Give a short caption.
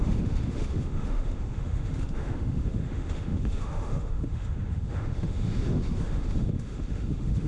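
Wind rushing over the camera microphone, with tyre noise on dirt and irregular knocks from a Yeti SB150 full-suspension mountain bike riding down a singletrack trail.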